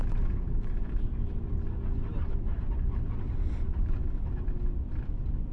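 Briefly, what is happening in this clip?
Cabin noise inside an intercity bus on the move: a steady low engine drone and road rumble.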